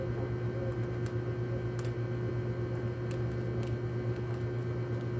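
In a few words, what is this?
hum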